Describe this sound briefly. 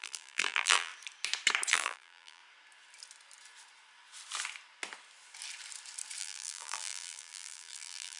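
A run of kitchen sounds. First a few clinks.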